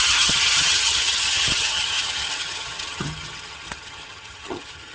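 A little water poured into a tadka pan of hot oil with mustard seeds, cumin, green chillies, curry leaves and sugar, sizzling loudly at first and then dying down gradually over a few seconds.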